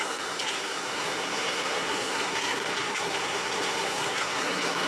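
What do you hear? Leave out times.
Off-road vehicle driving slowly over a rutted forest track, heard from inside: the engine runs low and steady while the body knocks and rattles over the bumps.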